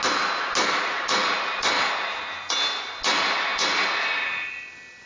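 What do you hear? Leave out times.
Hammer blows on a hardened steel valve-seat driver, tapping a chilled valve seat into a heated aluminium Porsche 911 cylinder head.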